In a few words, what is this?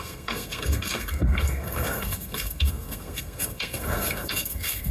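drain plug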